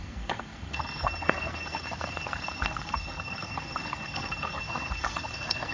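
Curry simmering in a wok over a wood fire: faint, dense bubbling and popping that starts suddenly about half a second in, with a steady high tone alongside.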